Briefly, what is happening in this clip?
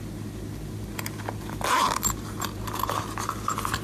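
Close-up handling of a small zippered silicone coin purse.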